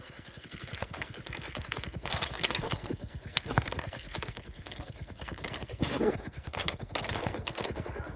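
Hedgehog curled into a defensive ball, giving a rapid run of soft clicks and puffs, louder in several bursts through the middle.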